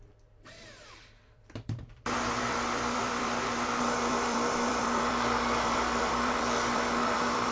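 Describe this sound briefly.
Plywood discs being turned round with a chisel on an electric motor's spinning shaft used as a lathe.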